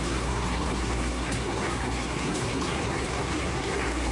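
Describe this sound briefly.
Steady kitchen background noise.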